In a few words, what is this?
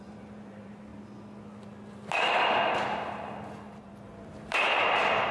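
baseball bat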